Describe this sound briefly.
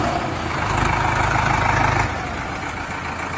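Two tractor diesel engines running as the tractors drive side by side. The engine sound grows fainter.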